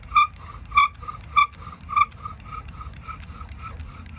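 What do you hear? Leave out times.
Vintage Boy Scouts of America bow drill spun by its leather-thonged bow.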